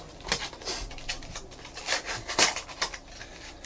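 Hands handling and opening a small cardboard trading-card box: a few soft scrapes and light taps scattered through, over a faint low hum.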